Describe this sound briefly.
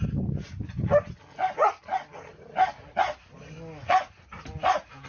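Dogs play-fighting: a rapid series of short, sharp barks and yips, with lower growling between them.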